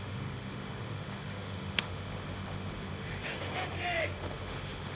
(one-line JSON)
{"title": "Sec., Huanhe W. Rd., Banqiao Dist., New Taipei City - Next to the baseball field", "date": "2012-01-19 14:22:00", "description": "Next to the baseball field\nRode NT4+Zoom H4n", "latitude": "25.02", "longitude": "121.49", "altitude": "15", "timezone": "Asia/Taipei"}